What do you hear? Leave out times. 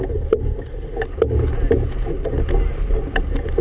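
Choppy water slapping and lapping against the hull of an anchored boat, with wind buffeting and scattered small knocks.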